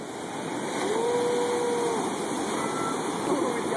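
Ocean surf breaking and washing up the beach in a steady rush. Over it come people's voices, one holding a long call for about a second, starting about a second in.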